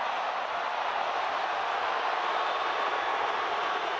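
Stadium crowd noise: a steady roar of many voices that does not rise or fall.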